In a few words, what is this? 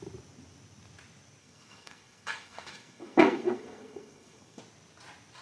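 vacuum cleaner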